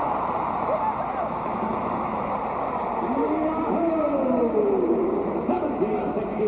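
Crowd din in a huge indoor rodeo arena, from an old home-video recording, with drawn-out voices echoing through it.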